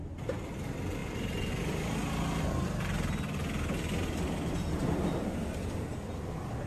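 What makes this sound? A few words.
mechanical rumble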